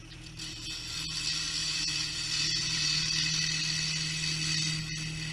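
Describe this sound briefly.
Wood lathe running with a steady hum while a hand-held turning tool cuts a small spinning piece of wood, the hissing, scraping cut coming and going with each pass.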